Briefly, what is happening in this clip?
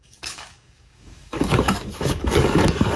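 Handling noises from unpacking a boxed toy car: cardboard packaging scraping and rustling, with clicks from plastic fasteners being pulled free. They come in irregular spells with short quiet pauses between them.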